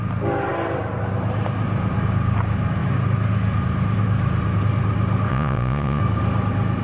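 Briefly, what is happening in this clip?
Diesel locomotive passing.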